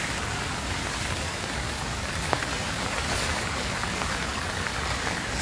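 Steady rain falling, an even hiss with a few light ticks.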